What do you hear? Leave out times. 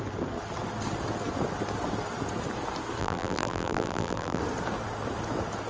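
Off-road 4x4, a Nissan Patrol Y60 with a swapped-in BMW M57 straight-six diesel, driving on a rough mountain track: a steady low engine drone under dense rattling and crackling noise with scattered sharp ticks.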